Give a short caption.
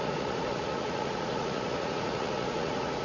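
Doosan DNM400 vertical machining center powered up and running, its motors and pumps giving a steady mechanical hum with several held tones.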